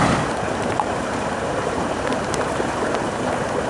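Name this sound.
fire engine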